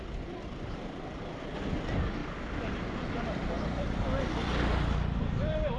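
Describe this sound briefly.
Roadside street noise.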